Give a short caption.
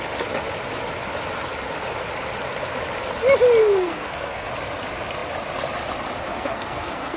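Muddy rainwater runoff rushing steadily over rocks in a shallow riverbed.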